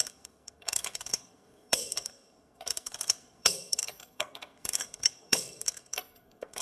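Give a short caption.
Torque wrench ratchet clicking in short runs as the wheel's lug nuts are tightened to 100 foot-pounds, with brief pauses between strokes.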